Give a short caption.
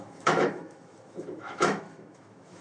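Heavy cast-iron table of a JET JWBS-18Q bandsaw being fitted onto the saw.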